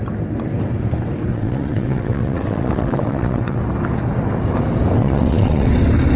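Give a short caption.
Steady low engine hum throughout.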